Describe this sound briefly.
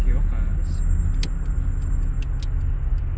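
Steady low rumble of a car's engine and road noise heard inside the cabin while driving, with voices talking now and then.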